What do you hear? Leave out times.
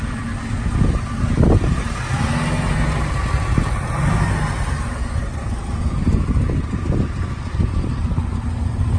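1983 Alfa Romeo Spider Veloce's 2.0-litre twin-cam four-cylinder engine idling steadily on its own, foot off the gas, as it warms after a cold start.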